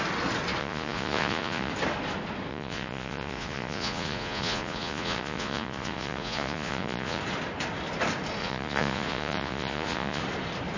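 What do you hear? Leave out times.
Passenger train running along the track, heard from on board: a steady rolling rumble with irregular clicks of the wheels over rail joints.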